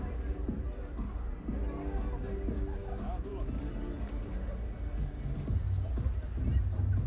infront ex-casino hause, Glavni trg, Maribor - saturday night